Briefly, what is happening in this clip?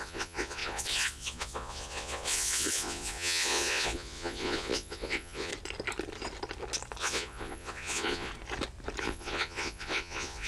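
Chewing and crunching on pizza crust: repeated crisp crunches of the crust being bitten and chewed, close to the microphone.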